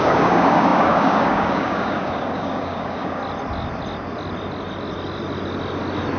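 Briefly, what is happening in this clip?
JR West 87-series diesel train (Twilight Express Mizukaze) approaching, its engines running with a steady low hum under a broad rumble.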